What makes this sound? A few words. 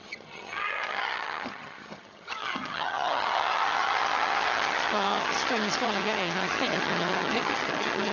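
badminton rally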